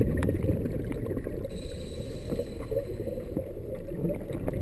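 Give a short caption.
Scuba regulator breathing heard underwater through the camera housing.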